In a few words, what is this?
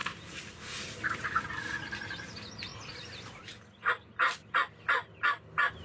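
wild turkey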